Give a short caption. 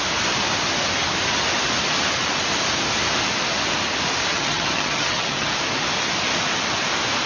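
Muddy floodwater rushing and churning through a swollen stream.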